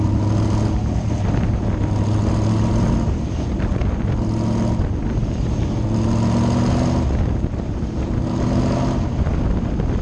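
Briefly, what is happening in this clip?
Race car engine heard from on board, running loud and steady at racing speed.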